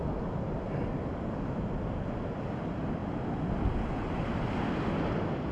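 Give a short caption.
Strong ocean surf: waves washing and breaking close by, with wind rumbling on the microphone.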